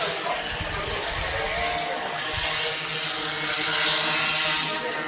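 DJI Inspire 1 quadcopter hovering, its four electric motors and propellers giving a steady whir.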